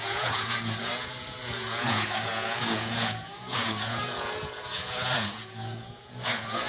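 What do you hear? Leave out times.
SAB Goblin 380 electric RC helicopter lifting off and flying. The motor and drive whine rises and falls in pitch over and over, and the rotor adds a whooshing noise.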